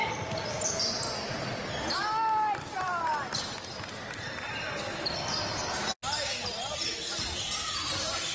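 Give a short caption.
Indoor basketball game on a hardwood court: the ball bouncing, sneakers squeaking, and players and spectators calling out, all echoing in a large gym.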